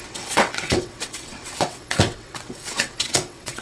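Tarot cards being handled and laid down on the table: a series of about eight sharp, irregular card snaps.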